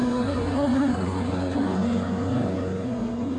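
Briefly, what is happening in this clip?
Semi truck's diesel engine pulling a loaded trailer past.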